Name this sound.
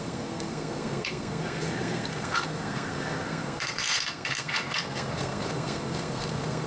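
connecting rod cap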